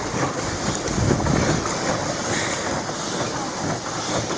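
Wind buffeting a phone microphone over the wash of water around a pedal-driven paddle boat, with a stronger gust about a second in.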